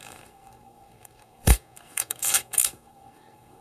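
Hard plastic clicks from a 3D-printed K battery being pressed into a Kodak Pocket Instamatic 60's battery compartment: one sharp click, then a quick cluster of smaller clicks and scrapes. The battery is slightly too big and won't seat fully against the electrodes.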